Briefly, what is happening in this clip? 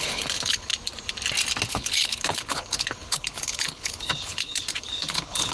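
A bunch of car keys jangling and clicking as a key is fitted into a BMW E36's ignition lock and turned on, with many small metallic clicks throughout.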